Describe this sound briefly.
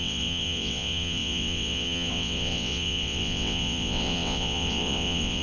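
Steady chorus of night insects trilling continuously at two high pitches, one well above the other.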